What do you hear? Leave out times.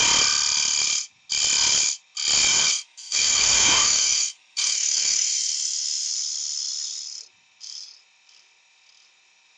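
Wood lathe with a gouge cutting the face of a spinning wooden box lid.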